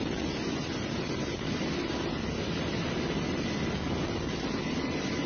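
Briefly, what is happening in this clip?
UH-60 Black Hawk helicopter hovering close overhead: loud, steady turbine and rotor noise with a steady high whine.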